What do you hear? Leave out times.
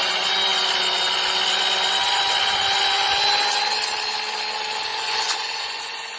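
Small electric motor of a remote-controlled model snowblower whining as it throws snow.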